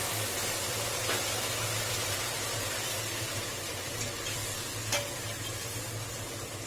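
Milk sizzling and bubbling as it hits vermicelli fried in hot ghee in a steel pot, the hiss slowly dying down. A steel ladle stirring in the pot gives a couple of sharp clinks, one about five seconds in.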